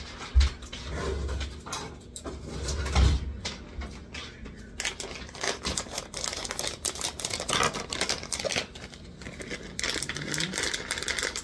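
Plastic bag of shredded cheese crinkling and rustling as it is handled and opened, with scattered small clicks. A low thump about half a second in and a sharper, louder thump about three seconds in.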